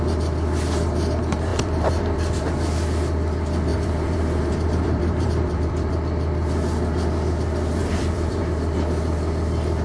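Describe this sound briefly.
Cummins ISC diesel engine of a 1999 NovaBus RTS transit bus, heard on board as a steady low drone.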